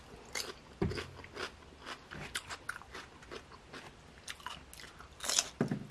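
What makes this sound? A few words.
chewing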